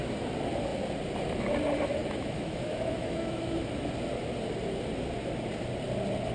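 Steady room ambience of a large store hall: a constant low rumble and hum, with faint, indistinct fragments of sound from far across the space.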